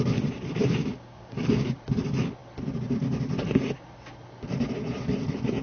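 Writing on paper: a run of about five scratchy strokes, each lasting up to about a second, with short pauses between them.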